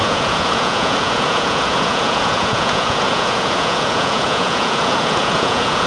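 Shallow river rapids running over rocks and boulders: a steady, even rush of water.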